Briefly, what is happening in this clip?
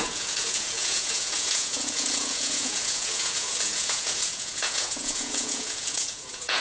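Sausages sizzling on the hot ribbed plate of a Zelmer 40Z011 electric grill, a steady spitting hiss. A few sharp knocks and clicks cut through it.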